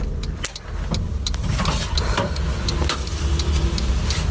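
1999 Honda Civic EK's straight-piped four-cylinder idling, a steady low rumble heard from the driver's seat inside the cabin, with scattered light clicks and knocks.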